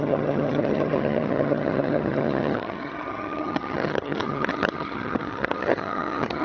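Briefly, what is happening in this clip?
Steady hum of a motorboat engine idling.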